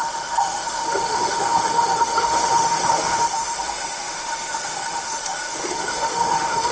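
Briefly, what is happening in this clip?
Scuba diver breathing through a regulator underwater.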